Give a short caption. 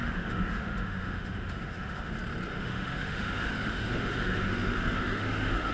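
Can-Am Outlander ATV engine running while riding along a gravel track.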